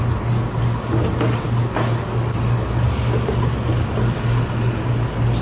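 Hairdressing scissors snipping a few faint clicks as they trim the corners off a bob cut on a mannequin's hair, over a steady low hum.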